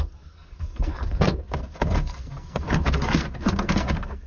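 Knocks, clicks and rattles of hands working inside a Chrysler PT Cruiser's tailgate, its trim and latch parts being handled, over a low steady hum.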